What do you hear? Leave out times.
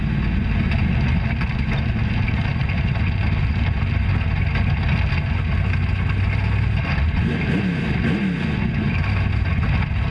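Dirt-track race car engine heard from inside its own cockpit, running loud at speed through a hot lap. The revs climb several times as it accelerates, with steadier running in between.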